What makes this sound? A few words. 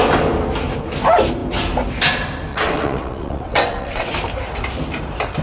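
dog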